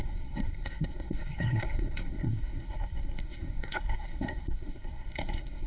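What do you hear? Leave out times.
Underwater noise picked up by a spearfisher's camera: irregular sharp clicks and knocks.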